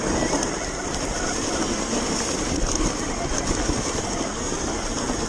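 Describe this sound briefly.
Sur-Ron electric dirt bike ridden over a snowy, muddy trail: a steady rush of wind and tyre noise with a high whine from the electric drive. There are a few knocks as it goes over bumps.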